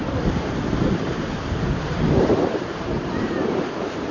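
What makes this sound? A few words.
wind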